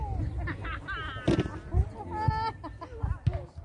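Distant, high-pitched shouts and calls of young players on a football pitch, with two sharp knocks about a second apart in the middle.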